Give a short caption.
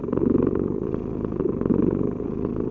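Domestic cat purring steadily.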